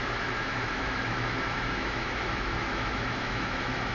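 Small electric ceramic space heater running just after being switched on: its fan blowing a faint, steady whoosh with a low hum.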